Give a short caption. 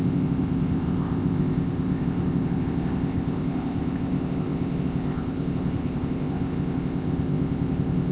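Steady cabin noise inside an American Airlines Boeing 757 on final approach.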